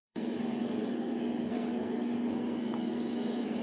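Steady background hum with a thin, high-pitched whine running over it; the whine cuts out briefly a couple of times.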